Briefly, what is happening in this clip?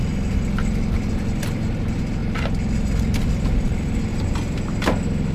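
A fishing boat's engine running steadily, with a few sharp metallic clicks and clinks from the wire crab traps being handled on deck.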